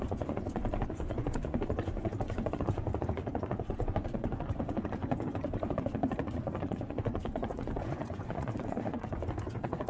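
Wind buffeting the microphone: a steady low rumble with a fast flutter.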